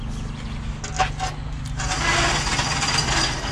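Wooden formwork boards being handled: a few sharp knocks about half a second in, then a longer rasping scrape of wood against wood, over a steady low hum.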